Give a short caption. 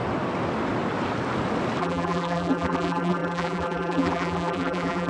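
Whitewater rushing over a shallow, rocky river rapid: a steady, even rush of water.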